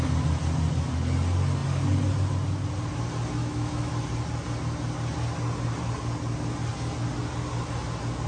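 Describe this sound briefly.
Motorboat engine running steadily while under way, a low hum over a wash of water and air noise.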